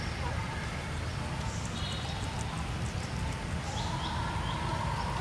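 Outdoor ambience of birds calling with short high chirps over a steady low rumble; a steady tone comes in about three and a half seconds in and holds.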